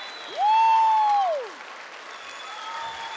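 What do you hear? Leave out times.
Audience and judges applauding.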